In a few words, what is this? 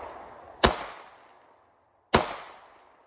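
pistol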